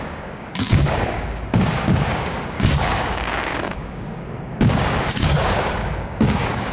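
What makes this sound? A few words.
fireworks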